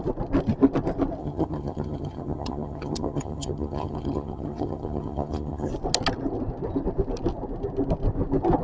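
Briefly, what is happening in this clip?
A JR West 521 series electric train running, heard from on board: a steady rumble and rattle with scattered sharp clicks.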